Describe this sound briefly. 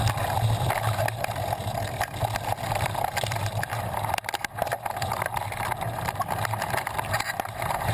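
Mountain bike ridden over rough dirt singletrack, heard through the mounted action camera: a steady rushing of wind and tyre noise, with small rattles and knocks from the trail running through it the whole time.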